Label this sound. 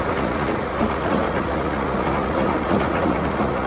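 engine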